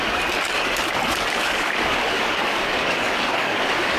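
Steady rush of a fast-flowing river, with a few light splashes in the first two seconds.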